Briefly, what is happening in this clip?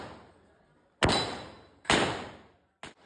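Handgun shots fired in quick doubles and short strings, about two dozen in all.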